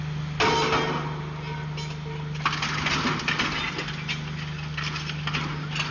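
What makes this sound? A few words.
metal shredder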